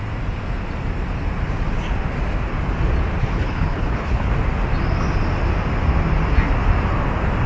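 Steady outdoor background rumble of the kind heard around an airport, heaviest in the low end and slowly growing louder, with a few faint high chirps.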